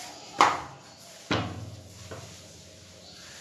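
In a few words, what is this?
rolling pin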